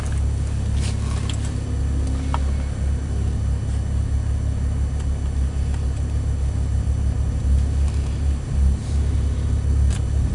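Porsche 991 Turbo's flat-six engine idling steadily with the car at a standstill, a low, even rumble heard from inside the cabin.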